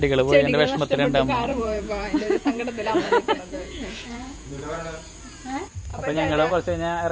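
People's voices calling and talking, with a steady high chirring of night insects, likely crickets, running underneath.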